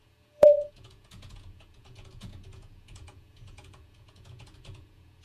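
Typing on a computer keyboard: a run of quick, irregular keystrokes that stops about five seconds in. About half a second in, one much louder sharp click with a brief ringing tone stands out.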